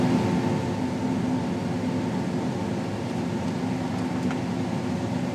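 Combine harvester running while it unloads corn through its auger into a grain cart, heard from inside the closed cab: a steady hum with a few steady tones.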